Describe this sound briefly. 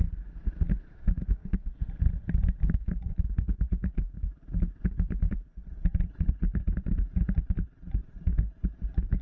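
Trail motorcycle ridden along a rough dirt track, heard from on the bike: its engine runs under a loud, choppy low rumble that rises and falls unevenly the whole time.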